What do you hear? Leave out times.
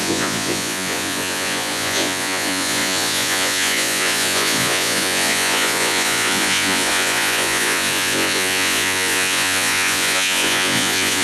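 Four-head linear cap lining machine running, with loose plastic caps moving through its elevator and vibratory bowl feeder: a steady high hiss of noise with scattered sharp clicks.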